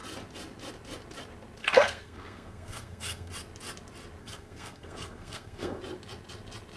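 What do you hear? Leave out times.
Wet shave with a hand razor over a lathered face.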